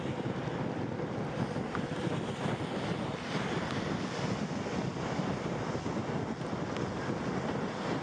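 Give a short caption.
Steady wind noise on the microphone over constant road noise, with a faint steady hum underneath, from riding a bicycle.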